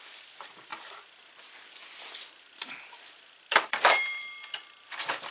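Steel hand tools clinking and knocking together as they are handled. About three and a half seconds in, a loud metal clank rings briefly, and a few quieter knocks follow.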